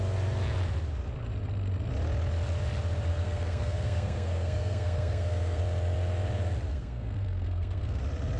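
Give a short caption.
Echo two-stroke string trimmer running while edging grass along a sidewalk. The engine eases off briefly a few times.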